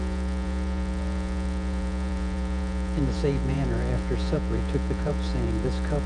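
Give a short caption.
Loud, steady electrical mains hum through the sound system, with faint soft notes shifting underneath.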